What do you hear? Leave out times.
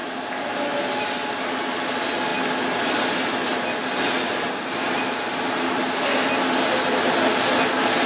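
Induction forging furnace line running: a steady machine whir with a thin, very high-pitched whine on top, its loudness wavering a little.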